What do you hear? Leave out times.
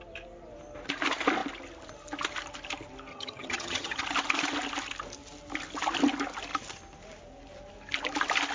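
Live fish thrashing in a plastic bucket of water, splashing in about six short bouts with quieter stretches between.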